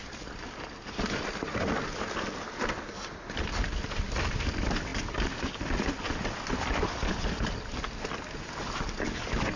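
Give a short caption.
Mountain bike rattling and clattering down a rough, stepped dirt trail, its tyres knocking over the steps and stones, with wind buffeting the microphone.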